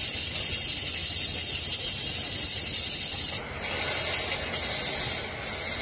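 Hand-held cutting tool shaving the outside of a cast aluminium kadhai spinning on a lathe: a steady, high scraping hiss over the lathe's low hum. About three and a half seconds in the hiss drops away, then comes back in two short touches.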